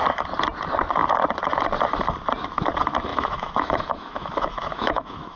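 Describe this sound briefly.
Footsteps crunching over rough ground as people walk, a quick, irregular run of steps.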